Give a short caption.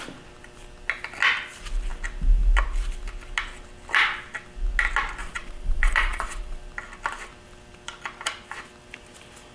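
Scattered metallic clinks and clicks of a hand tool working at the side cover plate of a Farmall Super M's cast-iron engine block, with a few dull bumps in between.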